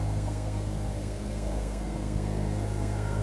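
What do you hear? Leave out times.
Steady low electrical hum with faint background hiss from an old broadcast recording.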